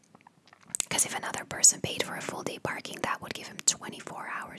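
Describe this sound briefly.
A woman whispering close to the microphone, her speech broken by small, sharp mouth clicks.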